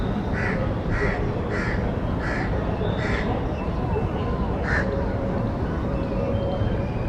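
A crow cawing: five harsh caws in a quick run, then one more after a short pause, over a steady low background hiss.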